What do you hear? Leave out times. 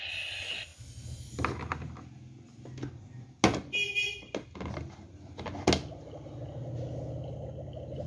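Hard plastic toy-kitchen parts being handled: the battery-powered burner sound unit being fitted back into its well and a plastic toy pot set down on the burner, giving several separate knocks and clicks.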